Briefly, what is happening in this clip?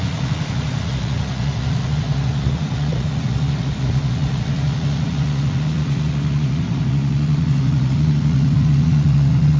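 1965 Ford Mustang's engine idling steadily at an even pitch.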